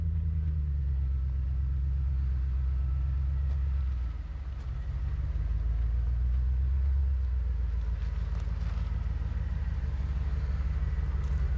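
Off-road vehicle's engine running with a steady low rumble that dips briefly about four seconds in, with a few knocks later as it works over rough ground.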